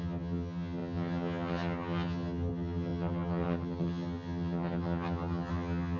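Steady wind buffeting over an action camera's microphone at highway speed on a Honda XR150L motorcycle, with the bike's engine and road noise underneath.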